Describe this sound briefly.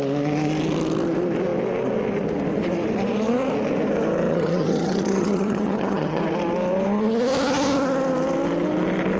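Turismo Carretera race car engines accelerating and revving, several cars at once, their pitch climbing again and again as they pull through the gears.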